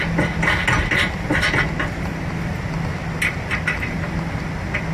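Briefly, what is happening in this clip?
Scattered metallic clinks and knocks, singly and in quick clusters, from the steel parts of a hitch-mounted scooter rack and a hand tool as the rack's upright post and top bar are fitted. A low steady hum runs under them.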